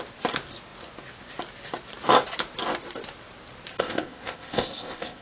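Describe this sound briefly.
Plastic zipper pouches and paper inserts in a ring-binder cash wallet being handled and turned: irregular light clicks and rustles.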